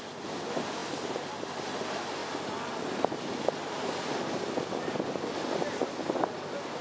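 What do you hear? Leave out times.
Water rushing and splashing along the hull of a moving boat, with wind buffeting the microphone. A steady wash with a few sharper splashes.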